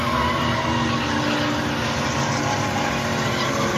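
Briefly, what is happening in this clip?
Drift cars running hard at high revs, engine pitch rising and falling, with tires squealing through long slides.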